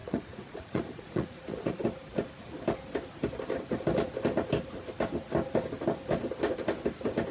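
Small screwdriver turning a screw in a plastic toy's battery holder: an irregular run of small sharp clicks, a few a second and busiest in the middle.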